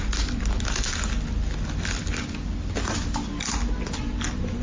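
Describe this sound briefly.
Close handling noise on a phone microphone: irregular rustling and crackling with scattered sharp clicks over a low rumble.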